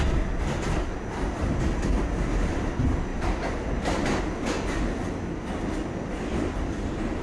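Subway train running: a steady low rumble from wheels on track, with irregular knocks and rattles of the car, the loudest a little under two seconds in.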